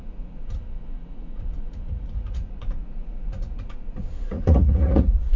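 Computer keyboard being typed on: a few scattered, separate keystrokes. A brief louder low sound comes about four and a half seconds in.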